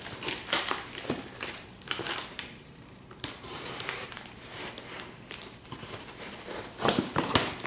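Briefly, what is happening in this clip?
Folding knife blade sawing and slicing through packing tape and cardboard on a taped box, in irregular scrapes and strokes, with the tape crinkling and tearing as the flaps are pulled open.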